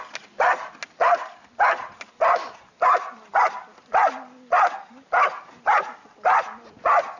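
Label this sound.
dog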